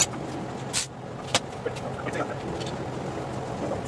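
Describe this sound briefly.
Scattered light metallic clicks and knocks as steel bar clamps and a steel frame rail are handled, over a steady low hum of shop background.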